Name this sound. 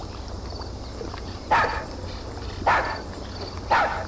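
dog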